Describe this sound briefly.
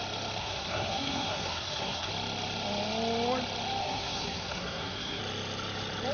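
A small engine running steadily at an even speed, with a man's short exclamations over it.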